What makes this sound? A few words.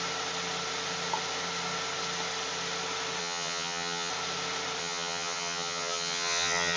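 table saw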